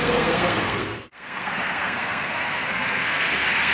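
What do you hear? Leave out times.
A superbike accelerating.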